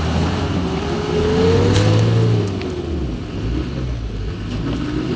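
Thaco Ollin light truck's diesel engine revving hard, climbing to a peak about two seconds in and then easing off, while its wheel spins in soft sand and throws up soil: the truck is stuck and getting no grip.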